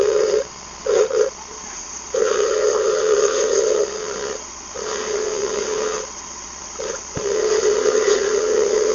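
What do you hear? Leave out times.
Air whistling and hissing through a bicycle tyre valve in about a dozen short bursts, stopping and starting as the valve is worked by hand.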